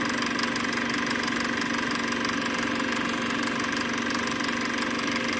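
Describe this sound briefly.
A steady, unchanging mechanical running noise with a constant hum, like a small motor.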